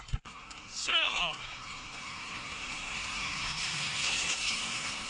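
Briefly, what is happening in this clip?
Wind and road noise from a moving bicycle.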